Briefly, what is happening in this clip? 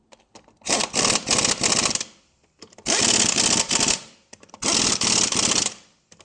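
Impact wrench running in the lug bolts of a BMW E46 wheel.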